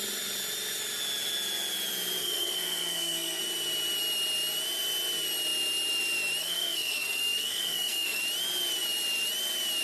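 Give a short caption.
Milwaukee M12 FPD brushless hammer drill boring a 35 mm multi-purpose hole saw into softwood. A few short trigger blips come first.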